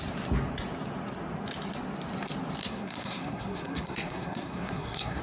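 Hands handling small plastic candy-kit packets: quiet, scattered light clicks and crinkles at irregular intervals.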